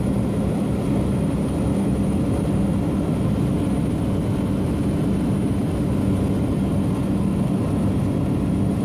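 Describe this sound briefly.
A single-engine floatplane's engine and propeller at climb power, heard from inside the cabin as a steady, loud drone with a strong low hum.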